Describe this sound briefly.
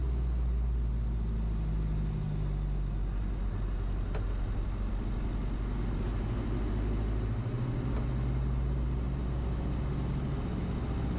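Toyota Land Cruiser BJ73's 13B-T four-cylinder turbo-diesel engine running while the truck drives, over a steady haze of road noise.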